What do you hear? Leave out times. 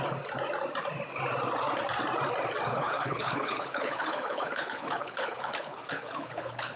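Pepper humanoid robot driving across a parquet floor on its wheeled base: a rattling noise of motors and wheels with many small clicks and a low hum underneath.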